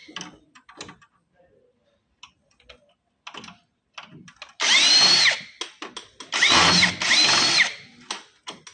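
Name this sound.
cordless drill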